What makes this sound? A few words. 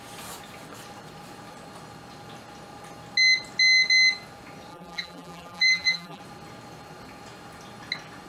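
multimeter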